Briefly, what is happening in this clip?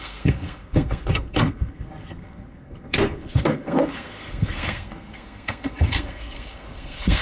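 A run of knocks and clunks from a camper's interior bathroom door being handled and someone moving about in the cramped camper.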